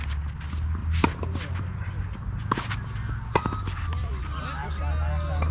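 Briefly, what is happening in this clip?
Tennis rackets striking the ball in a doubles rally.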